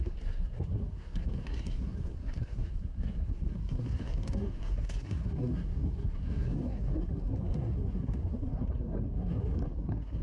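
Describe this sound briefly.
Wind buffeting a helmet-mounted action camera's microphone during a fast mountain-bike descent, over tyres rolling on a loose gravel and dirt trail. The UMF Freddy One bike rattles and clatters with frequent short knocks from stones and bumps.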